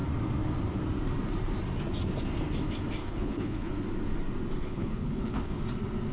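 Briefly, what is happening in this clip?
Passenger lift cabin rising, with a steady low rumble.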